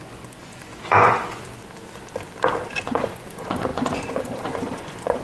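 Wooden spoon stirring hot sugar syrup in an aluminium pot while ground mastic mixed with sugar is worked in. A sharp knock about a second in, then several light clicks and scrapes of the spoon against the pot.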